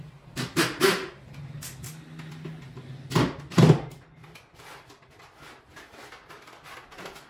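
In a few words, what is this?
drill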